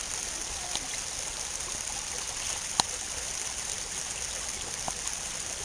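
Shallow, rocky stream running steadily over stones, with a few short sharp clicks, the loudest about three seconds in.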